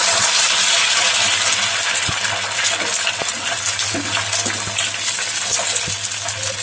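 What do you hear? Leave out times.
Dosa batter of barnyard millet and sago sizzling as it is poured onto a hot oiled pan and spread with a ladle.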